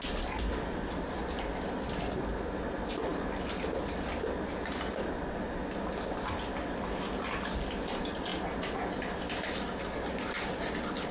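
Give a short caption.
A dog eating homemade raw food: wet licking, smacking and chewing with irregular small clicks and a few soft thumps.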